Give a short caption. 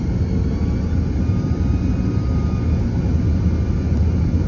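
Steady low rumble of engine and airflow noise inside an Airbus A330-300's cabin in flight, with faint high whining tones drifting above it.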